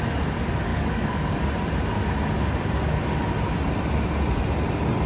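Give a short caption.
Steady low rumble of idling engines and street traffic.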